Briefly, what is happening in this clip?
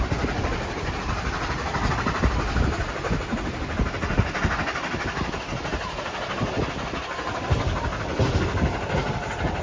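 Carriage of a steam-hauled heritage train running along the line, heard from an open carriage window. The wheels clatter over the rails under a steady rush of track and wind noise, with irregular low surges throughout.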